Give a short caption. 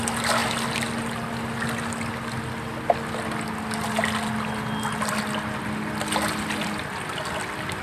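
A steady low motor drone over a hiss of wind and water.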